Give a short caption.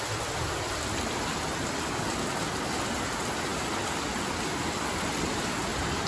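Torrential rain from a heavy thunderstorm, pouring down in a steady, loud, even rush.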